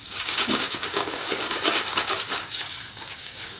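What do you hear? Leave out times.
Shaving brush scrubbing lather over a bearded face: quick, bristly swishing strokes in stretches.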